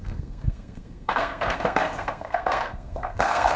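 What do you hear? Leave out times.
Hard resin statue parts being handled.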